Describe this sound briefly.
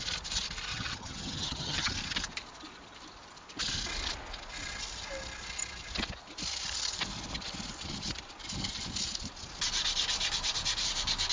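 Rover K-series piston tops being scrubbed by hand with an abrasive pad, a continuous scratchy rubbing as the muck is cleaned off.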